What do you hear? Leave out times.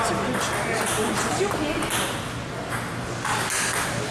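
Table tennis balls clicking sharply against bats, tables and floor at irregular moments, with voices in the background.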